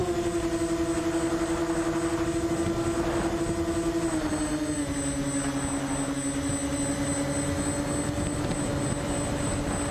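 Twin electric motors and propellers of a Multiplex Twinstar II model plane running in flight, heard from an onboard camera along with wind rush. Their steady drone steps down in pitch just after the start and again about halfway through, over a thin steady high whine.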